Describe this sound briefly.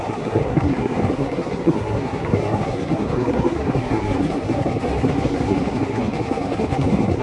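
Steel wheels of a moving metre-gauge passenger train running over the rails, heard from an open carriage window: a steady clatter with many clicks over the rail joints.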